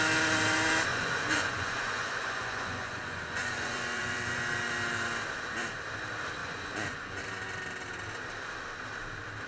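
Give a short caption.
Kawasaki KX85 two-stroke dirt bike engine accelerating through the gears.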